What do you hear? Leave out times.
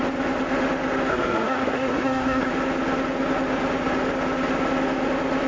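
Soybean hull-separating machine for tempe running steadily: a constant mechanical hum with a few steady tones, as split, dehulled soybeans are worked through it.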